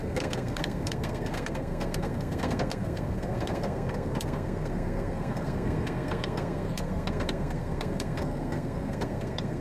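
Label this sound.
wind and rain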